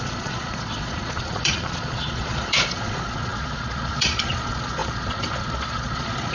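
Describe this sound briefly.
A pot of chicken paprikash with flour dumplings simmering on a gas burner, a steady low bubbling broken by a scattering of sharp clicks.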